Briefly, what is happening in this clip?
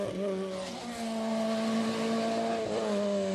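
Peugeot 207 S2000 rally car's naturally aspirated 2.0-litre four-cylinder engine driven hard, its pitch climbing under acceleration and dropping on each lift-off and gear change, again and again through the corners.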